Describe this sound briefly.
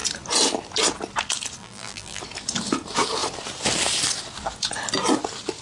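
Close-miked eating sounds: wooden chopsticks clicking and scraping against a metal bowl and a ceramic plate, with a brief ring from the bowl now and then, and wet chewing and sucking at pieces of braised fish head.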